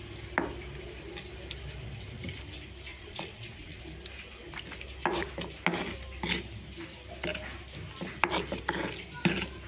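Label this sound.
mortar and pestle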